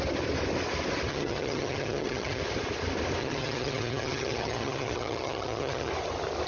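A boat's engine running at steady pace, with water washing against the hull and wind buffeting the microphone.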